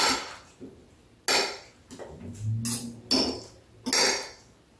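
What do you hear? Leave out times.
A metal fork clinking and scraping against a ceramic plate while tossing chopped raw fish salad. There are about a dozen separate sharp clinks at irregular intervals.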